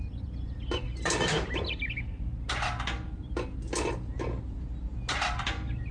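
Small tin buckets clinking and knocking as they are handled and set down on a toy truck's flatbed: a string of short, sharp taps, over a low steady hum.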